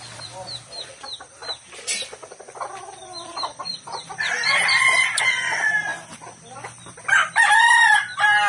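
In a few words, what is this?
rooster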